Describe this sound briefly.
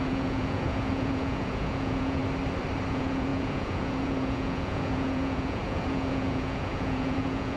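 Electric motors and propellers of an MFD 1800 twin FPV plane running steadily in cruise, heard through the onboard camera with a heavy rush of air over the microphone.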